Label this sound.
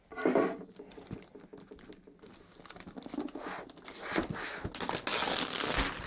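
plastic wrap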